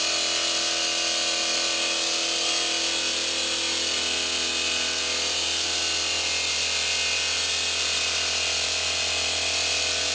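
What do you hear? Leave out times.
The large diamond disc of a movable bridge saw cutting through a stone slab, with a steady grinding hiss over the even hum of the blade motor.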